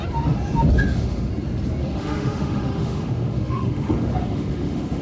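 Argo Cheribon passenger train running at speed, heard from inside the economy carriage: a steady rolling rumble of wheels on rail, with a louder knock about a second in.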